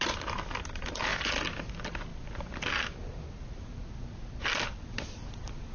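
Hard plastic clicks and knocks from a toy RC stunt car being picked up and turned over in hand, with rubbing handling sounds in between; the sharpest click comes about a third of a second in and another strong one near the five-second mark.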